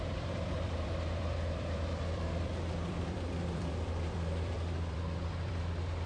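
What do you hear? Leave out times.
Kubota DC-70 rice combine harvester's diesel engine running steadily while it cuts rice.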